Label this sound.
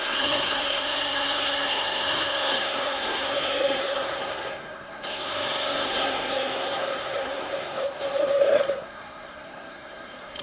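wood lathe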